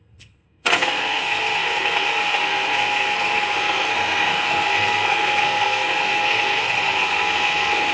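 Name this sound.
radial drill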